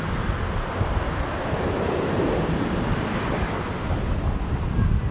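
Ocean surf washing onto a sandy beach, a steady rush of noise, with wind buffeting the microphone.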